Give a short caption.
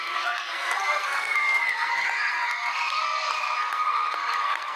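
A crowd of mostly high-pitched young voices cheering and shouting without a break, many calls overlapping and gliding up and down.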